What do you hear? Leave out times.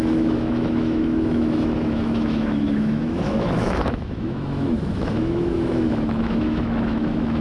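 Sea-Doo personal watercraft engine running at a steady cruising speed, with wind buffeting the microphone.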